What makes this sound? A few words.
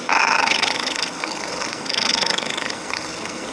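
cat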